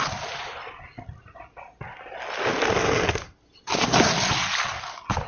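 Hands crushing and rubbing dry cement powder and crumbled cement balls in a metal basin, making gritty crunching and swishing. There are three main bursts, at the start, about halfway through and near the end, with quieter crackling between them.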